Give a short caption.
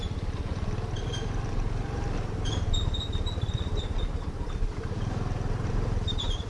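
Honda Activa scooter's engine running as it rides over a rough gravel and water-filled dirt road, with scattered high clicks and squeaks on top.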